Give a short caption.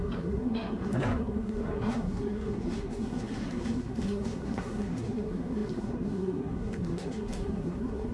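Interior of a Duewag/Kiepe B80D light-rail car running between stops.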